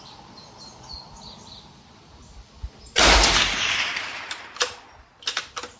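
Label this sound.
rifle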